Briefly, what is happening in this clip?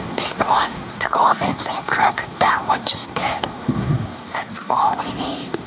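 Whispered speech: a person whispering in short phrases.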